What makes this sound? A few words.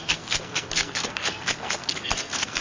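footsteps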